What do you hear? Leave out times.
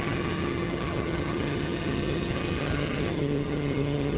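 Onboard sound of a BMW M car lapping a racetrack at speed: the engine note rises and falls as it accelerates and slows, over a constant rush of wind and tyre noise.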